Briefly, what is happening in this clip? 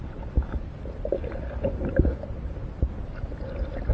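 Muffled water sloshing and gurgling, with scattered knocks.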